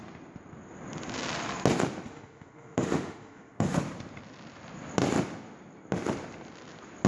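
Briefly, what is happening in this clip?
Fireworks display.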